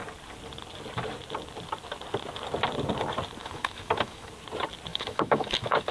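Rustling and clicking of a wet monofilament fishing net being pulled and picked over by gloved hands in a boat, with scattered sharp knocks, the two loudest a little before the end.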